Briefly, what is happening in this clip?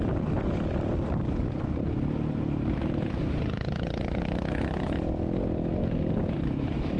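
Off-road motorcycle engine running steadily under way, its drone holding a fairly even pitch and level.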